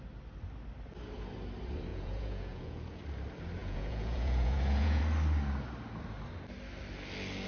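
A car driving past close by: its engine note and tyre noise swell up, loudest about four to five seconds in, then fade away.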